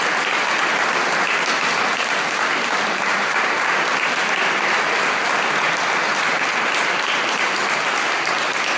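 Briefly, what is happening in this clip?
Audience applauding steadily after an orchestral performance.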